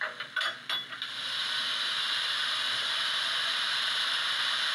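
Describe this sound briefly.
Sound functions of an ESU LokSound V4 decoder in an HO-scale E94 model electric locomotive, played in turn: a short chime-like tone and a few clicks.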